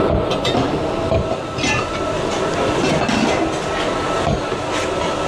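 Stainless steel milk jugs knocking and clinking against each other and a steel bench as they are handled, a few separate knocks, over a steady background hum.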